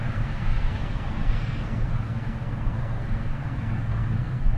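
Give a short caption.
Claas Lexion 770 TT combine harvester and a Fendt 936 tractor with grain cart running together in the field: a steady low engine drone with a broad hiss above it.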